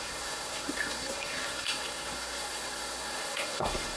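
A ceramic sake bottle handled on a wooden counter: a couple of faint clicks, then a sharper knock with a short dull thump near the end.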